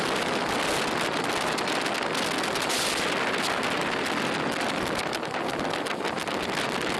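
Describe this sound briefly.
Strong wind buffeting the microphone: a steady, loud rushing with no letup.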